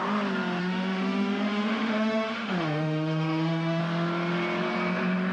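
Ford Escort rally car's 1600cc stage 3 built engine pulling hard, its note climbing slowly. A quick gear change about two seconds in drops the pitch, and the engine then pulls on again.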